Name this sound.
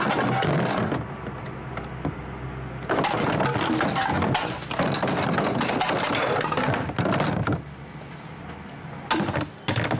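waste packaging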